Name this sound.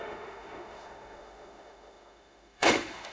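pistol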